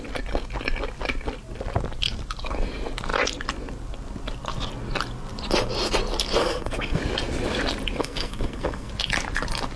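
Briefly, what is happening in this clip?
Close-miked eating: a person biting and chewing sauce-coated food, with a steady stream of short, crisp crunches and wet mouth clicks.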